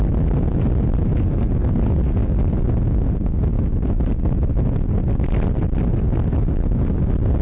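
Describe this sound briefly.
Loud, steady wind buffeting on a camera's internal microphone, carried on a Kawasaki GTR1400 touring motorcycle riding at road speed.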